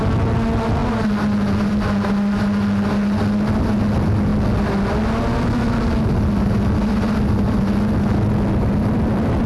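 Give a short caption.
Traxxas Aton quadcopter's brushless motors and propellers buzzing steadily in flight, heard through its own on-board camera with wind rush.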